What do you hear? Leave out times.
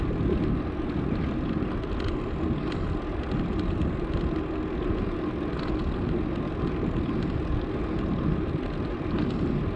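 Steady rush of wind over the camera's microphone, mixed with tyre noise from a bicycle being ridden on asphalt.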